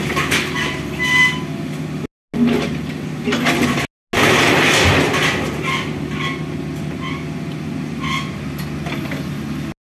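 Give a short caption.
Mini excavator's engine running steadily while its bucket and arm drag down corrugated metal roofing and wall debris, with clattering, scraping sheet metal and a few short squeaks. The sound cuts out for a moment several times.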